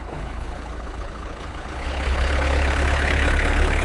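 A light truck's engine running close by, a steady low rumble that grows louder about two seconds in.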